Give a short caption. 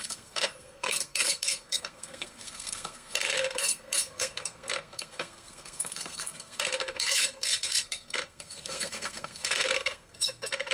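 Knife blade scraping and clicking against a plate as garlic is mashed and chopped on it, in irregular strokes.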